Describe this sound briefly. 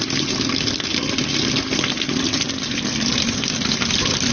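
Water gushing steadily from the Turbo Mixer inlet of a Panasonic MA-FD85X1 top-load washing machine and splashing into the drum as the machine fills.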